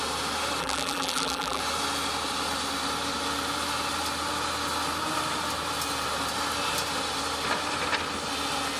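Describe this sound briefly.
Excavator diesel engines running steadily while digging, with occasional short knocks.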